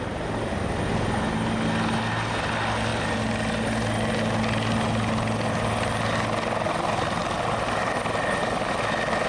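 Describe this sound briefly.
Bell 412EP helicopter flying low and hovering, its four-blade main rotor and twin turboshaft engines running loud and steady.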